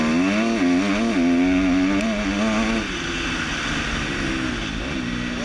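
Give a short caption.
Dirt bike engine revving hard in repeated rising sweeps as it is shifted up through the gears, heard from the rider's helmet.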